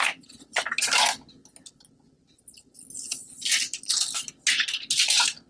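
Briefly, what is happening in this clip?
Protective plastic film being peeled off a new smartphone, crinkling and crackling in irregular bursts.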